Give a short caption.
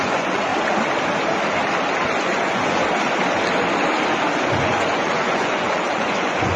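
Steady rushing of fast-flowing floodwater, an even unbroken noise throughout.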